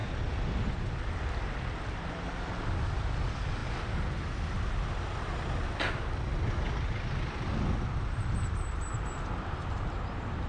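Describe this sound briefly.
Steady wind rumble on the microphone of a bicycle-mounted camera, mixed with cars passing on wet asphalt.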